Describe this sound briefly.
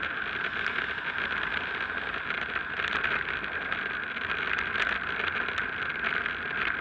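Steady wind and road noise on a bike-mounted action camera while cycling, with frequent short clicks and knocks as the bike and camera mount jolt over the road surface.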